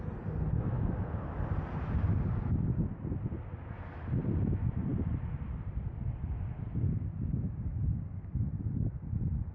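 Wind buffeting the phone's microphone in uneven gusts, a rumbling rush that swells and fades over the seconds.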